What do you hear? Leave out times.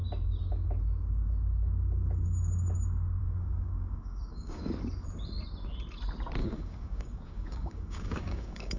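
Small birds chirping and singing in repeated short high phrases over a steady low rumble.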